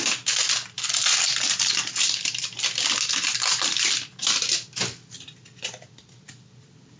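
Foil-lined wrapper of a 1993 Upper Deck football trading-card pack being torn open and crinkled, a dense run of crackling for about three seconds. A few lighter rustles and taps follow as the cards are slid out.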